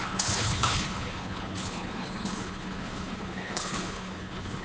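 Badminton rackets striking a shuttlecock in a doubles rally: a few sharp, separate hits roughly a second or more apart, over a steady low hum of the hall.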